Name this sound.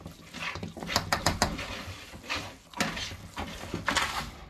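mixing bowl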